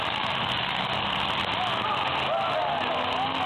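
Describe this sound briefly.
Demolition derby cars' engines running and revving loud and rough.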